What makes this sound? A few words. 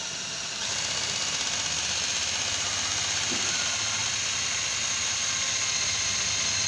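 drill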